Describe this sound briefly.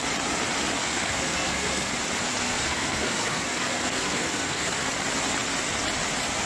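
Steady rushing hiss of heavy rain together with fast-flowing brown floodwater running down a street, with no breaks or strikes.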